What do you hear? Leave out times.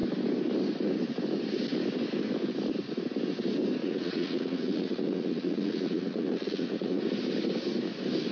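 Starship SN8's three Raptor engines firing in powered ascent, a steady low rushing noise.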